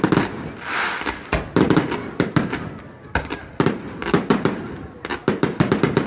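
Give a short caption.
Fireworks display: aerial shells and ground fountains going off in a rapid series of sharp bangs that come in dense clusters.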